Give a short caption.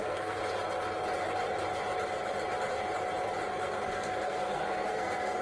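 Benchtop drill press running steadily, with a constant motor whine, while a 10 mm bit is fed through stacked wooden boards to drill dowel holes.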